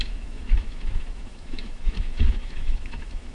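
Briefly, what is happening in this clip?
Mountain bike rattling down a rough, leaf-covered dirt trail: a dense, irregular clatter of small clicks and knocks from the bike over bumps, over a heavy low rumble, with a few harder jolts.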